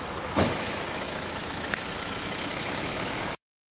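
City street traffic noise, a steady hum with two brief knocks, the first about half a second in and the second near two seconds. The sound cuts off abruptly shortly before the end.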